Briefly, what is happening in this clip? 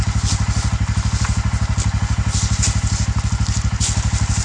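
ATV engine idling steadily, a low even pulse that does not change.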